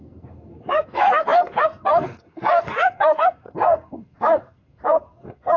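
Shetland sheepdog barking: a quick run of about a dozen loud, high barks starting about half a second in, coming in clusters and thinning out toward the end. A faint rustle of movement on dry grass comes before the barking.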